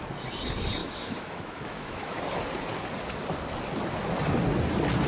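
Sea waves washing, with wind buffeting the microphone in a steady rush of noise.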